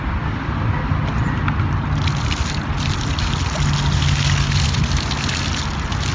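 Water poured from a plastic bucket over the top of a granite headstone, splashing and running down the stone as it is rinsed. The pour grows louder about two seconds in.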